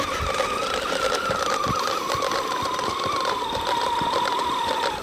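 Electric RC snowmobile running on a Tekin T8 brushless motor: a steady motor and drivetrain whine that slowly drops in pitch, with rapid clicking throughout. The owner puts the clicking down to the studded track running on the drive spool, not a gear grinding. The sound cuts off suddenly near the end.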